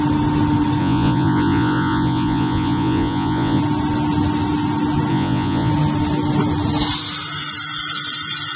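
Industrial CNC router with a carousel automatic tool changer running: a steady machine whir with a low hum, which changes about three-quarters of the way through to a louder, higher hissing whine.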